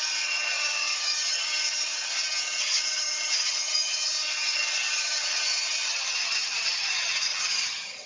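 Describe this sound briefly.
Electric angle grinder running with a steady high whine.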